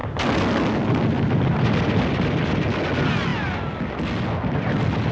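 Battle sounds of rapid gunfire mixed with explosions, with a heavy blast about half a second in and a few falling whistles near the middle.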